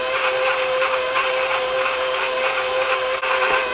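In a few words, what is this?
stand mixer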